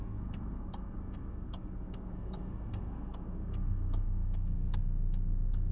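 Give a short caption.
A car's turn indicator ticks steadily over the low hum of the idling engine as the driver signals to move off from the kerb.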